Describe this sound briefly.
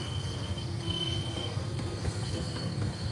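Freight cars rolling slowly past with a steady rumble of wheels on rail and a high, thin wheel squeal.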